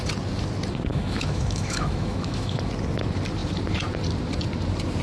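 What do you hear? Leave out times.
Cats eating dry kibble: irregular small crunches and clicks as they chew.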